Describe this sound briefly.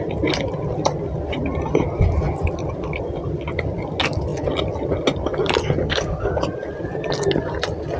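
Close-up, wet chewing and lip-smacking of a man eating chicken curry with roti by hand.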